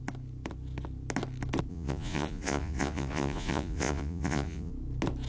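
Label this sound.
tapping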